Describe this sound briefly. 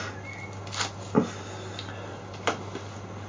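A few light clicks and soft rustles of small objects being handled, over a faint steady low hum.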